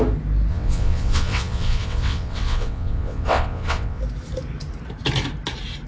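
Light clicks, taps and rustles of art supplies being handled on a desk, with one sharper click about three seconds in.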